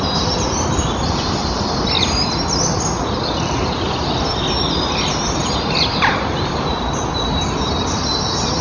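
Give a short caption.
Several songbirds chirping and singing faintly in the trees, with many short calls and phrases overlapping throughout. Underneath is a steady low background noise.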